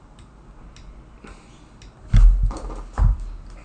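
A few faint, light clicks, then two dull thumps a little under a second apart near the middle, with a low background hum.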